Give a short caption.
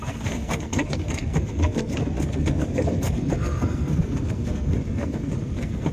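Ryko SoftGloss XS 2 rollover car wash heard from inside the vehicle: the wash gantry running with a steady low rumble as water sprays and splashes over the body, starting suddenly.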